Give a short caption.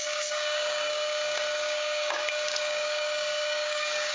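Drill press boring a large hole through a wooden board: a steady motor whine under the noise of the bit cutting into the wood.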